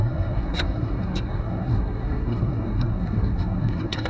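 Steady low rumble of a car's road and engine noise heard inside the cabin, with a few faint clicks of chewing as a protein pastry is eaten.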